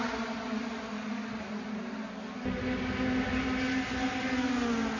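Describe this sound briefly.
Mazda MX-5 Cup race cars going past at speed, their four-cylinder engines droning under full throttle, the pitch falling as the cars pass by.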